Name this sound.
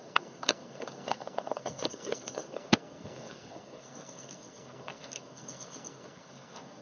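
insect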